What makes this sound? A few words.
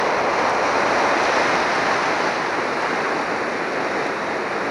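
wind noise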